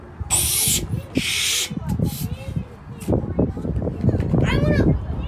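Two hissing strokes of a hand balloon pump blow up a long latex twisting balloon. The balloon then squeaks and rubs as it is twisted into shape.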